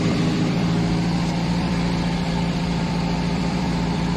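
Mahindra jeep's 2.5 CRDe common-rail diesel engine roaring with a steady drone, heard close to the microphone.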